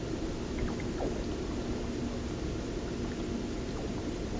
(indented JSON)
{
  "title": "Klondike Park Lake Ice Booms, Augusta, Missouri, USA - Ice Booms",
  "date": "2020-12-26 11:13:00",
  "description": "Hydrophone on frozen surface of lake. Ice booming. Water gurgling in ice as it is thawing. Mystery sound at 35s. Booms intensify at 55s. Labadie Energy Center hum.",
  "latitude": "38.58",
  "longitude": "-90.84",
  "altitude": "184",
  "timezone": "America/Chicago"
}